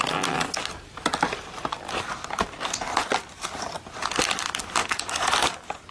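Cardboard compartment of a cat treat advent calendar being torn open and the treat's small plastic wrapper pulled out, a continuous run of irregular crinkling and crackling rustles.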